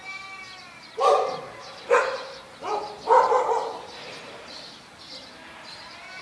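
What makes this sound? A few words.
cat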